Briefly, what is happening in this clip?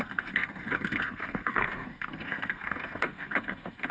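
Underwater sound inside a crab pot full of Dungeness crabs: a steady watery hiss with many small clicks and scrapes, typical of crab shells and legs knocking against each other and the wire mesh.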